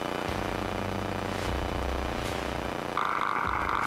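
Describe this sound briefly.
Steady drone of the Beechcraft Bonanza's piston engine heard in the cockpit.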